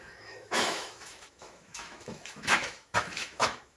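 A propane gas bottle with its torch hose being handled and carried: a series of about six short rustling, scraping knocks.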